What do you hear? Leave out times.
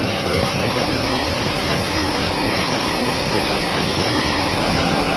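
Steady, even noise of a high-power TV transmitter plant running: the cooling fans, blowers and coolant pumps of the transmitter and its air-cooled dummy load, with a couple of faint steady hum tones in it.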